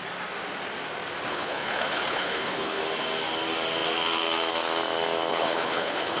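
Street traffic noise with a motor vehicle's engine passing, growing louder to a peak about four and a half seconds in and then easing off.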